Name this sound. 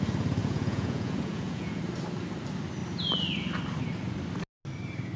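engine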